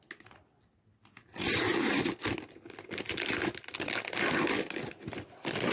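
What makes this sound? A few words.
plastic wrapper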